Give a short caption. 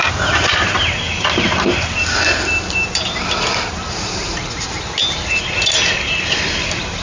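Light clicks and clinks of small metal engine parts handled by hand: a carburetor spacer, gasket and nuts being worked off the intake studs of a small engine.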